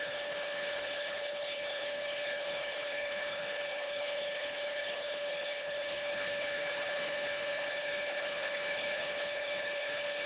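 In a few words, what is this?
grinder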